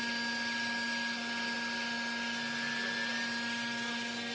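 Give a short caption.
Hydraulic power pack of a vertical used-clothing baler running steadily, its motor-driven pump giving a constant whine over a hiss, as the ram presses clothing down into the bale chamber.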